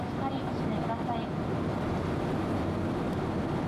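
Steady engine and airflow noise in the cabin of a Boeing 787-8 airliner in flight. A cabin crew announcement over the PA speakers is heard for about the first second and a half, then breaks off into a pause.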